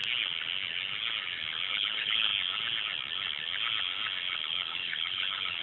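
Insects trilling: a dense, fast-pulsing buzz that starts abruptly just after the start and then holds steady.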